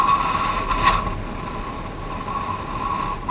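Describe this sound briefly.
A small off-road vehicle's engine running with a steady drone that swells and eases, mixed with wind noise on the microphone.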